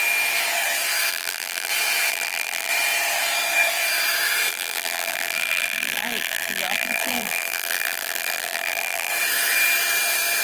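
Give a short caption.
Revlon One-Step hair dryer brush running steadily as it is worked through the hair.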